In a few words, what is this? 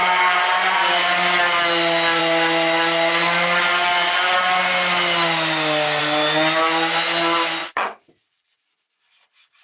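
orbital sander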